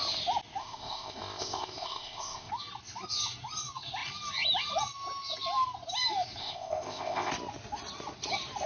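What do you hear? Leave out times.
German shepherd puppies squeaking and whining in a rapid, near-continuous string of short high-pitched cries while they play.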